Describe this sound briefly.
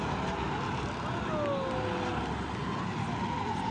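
A pack of short-track stock cars racing through a turn of a paved oval, many engines running together.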